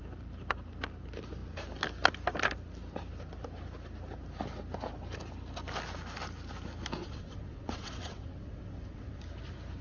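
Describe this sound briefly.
Plastic packaging crinkling and tearing as it is handled, in short crackles.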